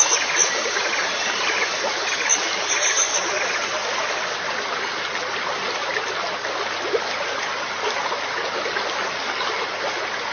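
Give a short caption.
Steady running, trickling water.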